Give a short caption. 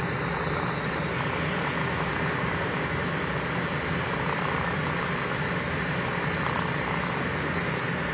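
Radial piston engines of B-17 and B-24 bombers running steadily on the ground.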